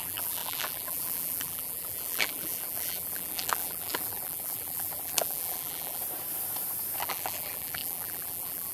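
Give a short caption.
A person eating: quiet chewing with scattered sharp clicks and taps from bamboo chopsticks and a clay dish, over a steady high hiss.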